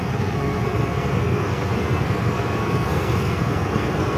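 Truck engine running with a steady low hum as the truck, loaded with about 10 tons, moves off slowly.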